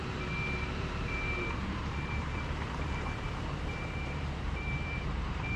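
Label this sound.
reversing alarm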